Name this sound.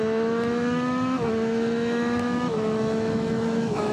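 motorcycle engine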